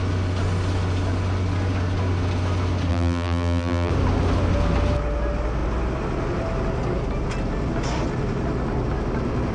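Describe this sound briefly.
SAME Tiger Six six-cylinder diesel tractor engine running steadily under load, heard from inside the cab while mulching maize stalks.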